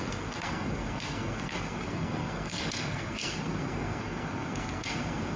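Light, irregular metal clicks and ticks of an Allen key working a screw on the top plate of a key cutting machine, over a low steady background hum.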